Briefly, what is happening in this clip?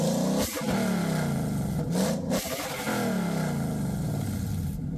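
A 2006 Toyota Sequoia's 4.7-litre V8 running through a new aftermarket exhaust with short-tube headers, a muffler and electric exhaust cutouts.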